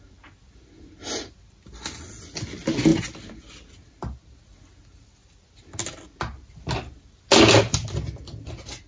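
Painting tools handled at a glass palette: a palette knife, brush and paint tube giving scattered small knocks and short scrapes, the loudest a longer scrape near the end.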